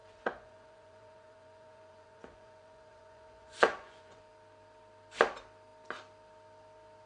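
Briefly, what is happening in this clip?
Chinese cleaver chopping an onion on a plastic chopping board: sharp, separate knocks of the blade striking the board at irregular intervals, in short runs with pauses between. A faint steady hum sits underneath.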